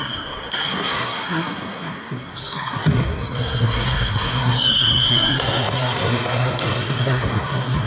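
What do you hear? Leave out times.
Table tennis hall sounds.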